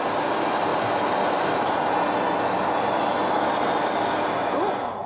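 Photo booth mechanism running with a loud, steady whirring rattle that drops away about four and a half seconds in, with a brief rising squeak just before it stops.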